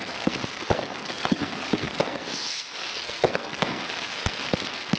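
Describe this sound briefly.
Class 2 consumer fireworks going off.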